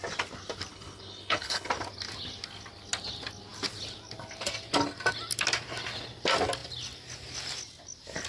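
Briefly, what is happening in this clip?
Scattered clicks, scrapes and knocks of wire being twisted with pliers and loose weathered wooden slats shifting and rattling under hand.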